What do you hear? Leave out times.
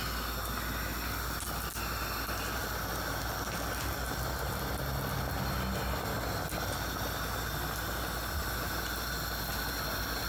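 Pot of seasoned rice simmering on a gas stove: a soft, steady bubbling hiss, with a few faint clicks scattered through it.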